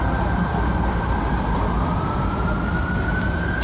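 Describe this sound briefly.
Emergency vehicle siren in city traffic: a single high tone held steady.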